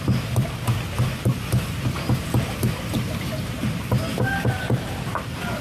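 Wooden pestle pounding in a white ceramic bowl used as a mortar, a steady run of knocks about three to four a second, crushing lime seeds fine.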